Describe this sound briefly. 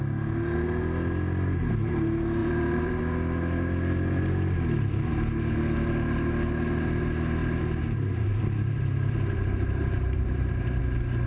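1998 Triumph Sprint 900's three-cylinder engine running at road speed.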